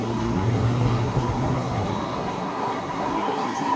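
Steady low rumble of a train approaching along the tracks, with a hum that grows stronger toward the end.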